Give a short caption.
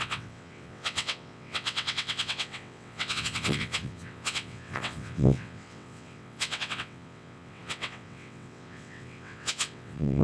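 Hand chisel carving into a bonsai trunk's wood, giving repeated short bursts of rapid crackling clicks as the blade bites and splits the fibres.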